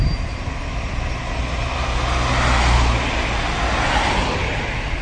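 A car driving past close by, its engine and tyre noise swelling to a peak about three seconds in and then fading.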